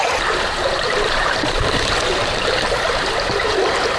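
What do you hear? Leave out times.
Steady rush of flowing creek water, with a few faint clicks scattered through it.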